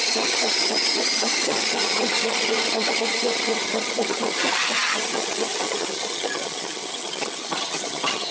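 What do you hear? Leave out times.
Narrow-gauge steam locomotives pulling a train away: exhaust chuffs that start slow and quicken, over a steady hiss of escaping steam from the cylinders.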